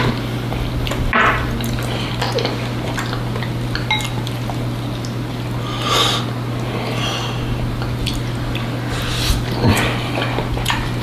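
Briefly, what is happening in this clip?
Close-up eating sounds: wet lip smacks and chewing, with a few sharp clicks.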